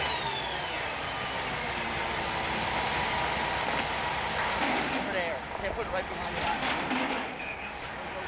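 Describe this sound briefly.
A fire truck's engine running at the fire scene.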